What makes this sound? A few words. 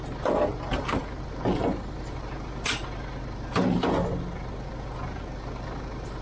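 truck engine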